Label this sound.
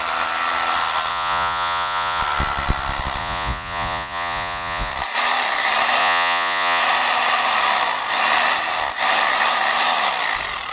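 hammer drill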